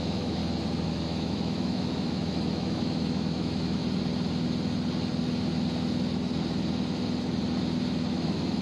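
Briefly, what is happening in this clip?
Single-engine light aircraft's engine and propeller droning steadily, heard from inside the cockpit in flight.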